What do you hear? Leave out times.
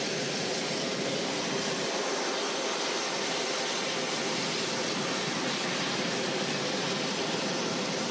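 Lockheed L-188 Electra's Allison 501 turboprop engines running steadily on the ground: a constant roar with a high turbine whine that does not change.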